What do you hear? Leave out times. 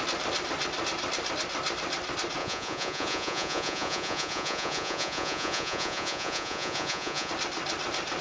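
Small open-wheel race car's engine running loud and rough just after starting.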